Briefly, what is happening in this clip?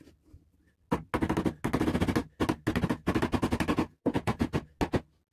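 Soft-faced mallet tapping a plywood shelf divider into a tight slot in a plywood holder, dry-fitted without glue. A few light knocks as the piece is set in place.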